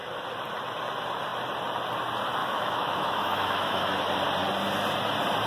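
Scania R450 articulated lorry's six-cylinder diesel engine pulling away slowly and passing close by, its engine note and rumble growing steadily louder as it nears.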